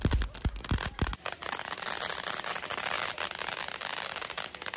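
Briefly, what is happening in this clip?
A string of firecrackers going off in a rapid, irregular run of loud bangs.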